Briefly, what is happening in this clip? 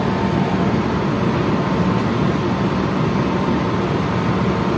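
A steady mechanical hum with an even noise over it.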